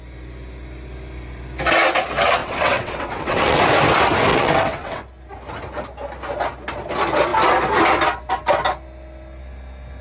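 Scrap metal fittings clattering and clanking in a steel dumpster as an excavator's demo magnet presses into the pile and pulls pieces up onto itself: a dense rattle starting about two seconds in, easing briefly midway and stopping near the end. The excavator's steady low drone runs underneath.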